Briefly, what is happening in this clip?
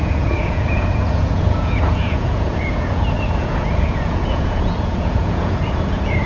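Small birds chirping in short, scattered calls over a steady low rumble.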